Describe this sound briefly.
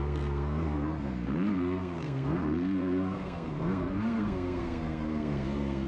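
Thumpstar 190 pit bike's single-cylinder four-stroke engine, ridden hard on a dirt track. It rises in pitch and drops back again and again as the throttle is opened and closed and the bike shifts gears.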